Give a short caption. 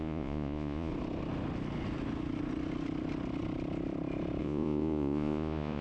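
An engine running steadily.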